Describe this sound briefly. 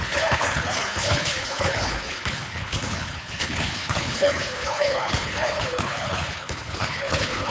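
Several basketballs being dribbled on a gym floor, a quick, overlapping run of bounces, with voices talking over them.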